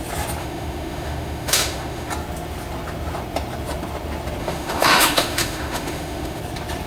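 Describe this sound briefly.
Small packaging being handled and opened by hand: faint rustling and ticking.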